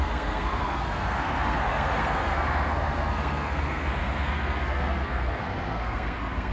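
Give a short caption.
Steady city road traffic noise from a multi-lane avenue below, cars passing with a low rumble underneath.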